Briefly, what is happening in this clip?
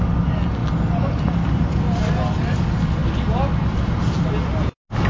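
A LAV-25 light armored vehicle's diesel engine idling steadily close by, a continuous low hum.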